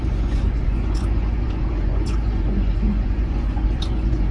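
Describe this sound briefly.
A person eating spicy noodles with chopsticks: soft wet slurping and chewing with scattered small clicks, over a steady low hum.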